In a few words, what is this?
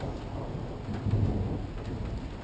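thunder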